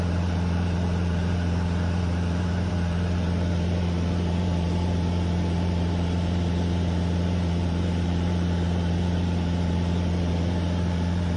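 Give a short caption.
Cessna 150's four-cylinder Continental O-200 engine and propeller in flight, a steady, loud, low drone heard inside the cabin.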